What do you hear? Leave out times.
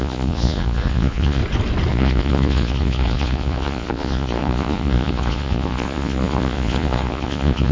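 Wind buffeting a GoPro's microphone on a fast mountain bike descent, mixed with the rumble of the tyres over rough natural ground and a steady clatter of small knocks and rattles from the bike over the bumps.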